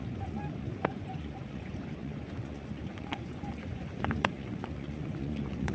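Rain and wind: a steady low rumble of wind on the microphone, with scattered sharp ticks of raindrops.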